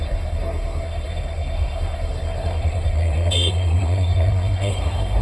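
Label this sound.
engine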